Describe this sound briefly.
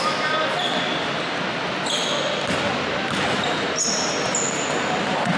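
A basketball dribbled and bouncing on a hardwood gym floor during play, with players' voices calling out and echoing around a large gym.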